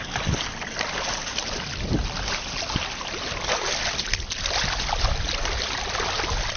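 Water rushing and splashing along the side of a moving sail-rigged canoe, a child's bare feet dragging in it and kicking up spray.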